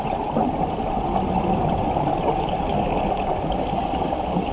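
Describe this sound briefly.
Scuba regulator exhaling underwater.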